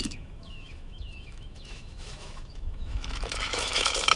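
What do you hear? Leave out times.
Lumps of charcoal clinking, crackling and crunching in a forge as they are shoveled and raked, in several long bursts.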